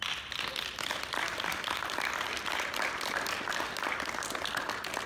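Audience applause: many hands clapping, starting suddenly just after the start and continuing steadily.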